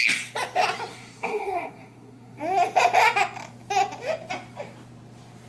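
An 11-month-old baby laughing in two bouts of belly laughter: a loud, high burst right at the start followed by quick laugh pulses, a short pause, then a second run of laughs that stops about a second before the end.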